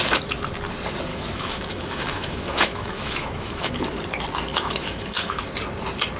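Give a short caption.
Biting kernels off a cob of Mexican street corn (elote) and chewing them, with irregular sharp crunches scattered through the chewing.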